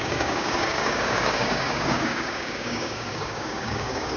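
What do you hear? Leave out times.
Antique Märklin 'Storchenbein' tinplate toy locomotive running on 0 gauge track, its mechanism whirring and its wheels rattling on the tinplate rails.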